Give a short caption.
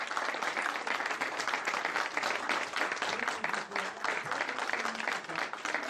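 An audience applauding, many people clapping at once.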